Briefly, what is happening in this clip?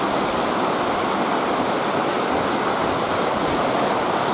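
Steady rush of a fast-flowing mountain stream running over rocks and gravel.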